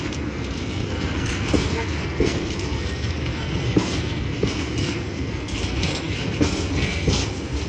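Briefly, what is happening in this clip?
Freight train of old four-axle Zaes-z tank wagons rolling past close by.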